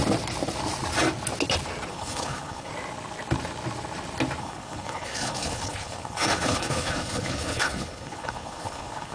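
Dry hay and wood-shaving bedding rustling and scratching in short, irregular bursts as a hamster forages through it.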